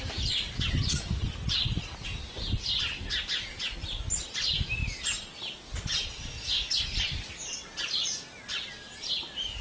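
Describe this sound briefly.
Small birds chirping and tweeting over and over.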